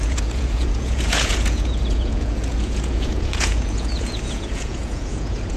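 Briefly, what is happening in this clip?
Footsteps in dry leaf litter and rustling through undergrowth.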